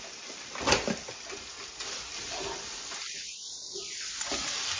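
Frozen peas and spiced masala sizzling in a frying pan as a wooden spatula stirs them, with a single knock about a second in.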